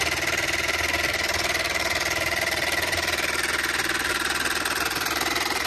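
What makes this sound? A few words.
air engine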